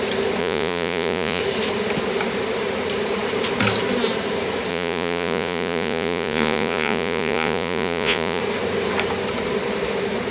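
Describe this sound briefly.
A honeybee swarm buzzing steadily.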